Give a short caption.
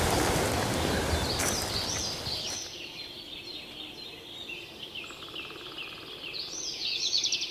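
Footsteps rustling through leaf litter.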